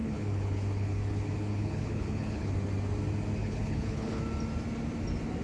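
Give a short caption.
Optare Solo M880 bus's diesel engine heard from inside the passenger saloon as the bus pulls away.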